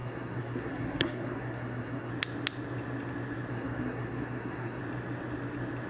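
Steady low hum of running aquarium equipment, with a light click about a second in and two sharp clicks close together about two and a half seconds in.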